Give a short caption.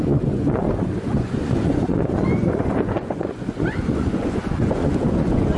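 Wind buffeting the camera microphone over small waves washing onto a sandy shore.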